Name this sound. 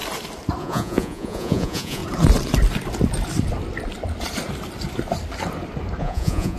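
footsteps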